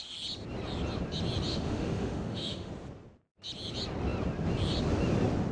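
Steady rush of wind and lapping water, with short high chirps about every second. The sound cuts out for a moment about halfway through.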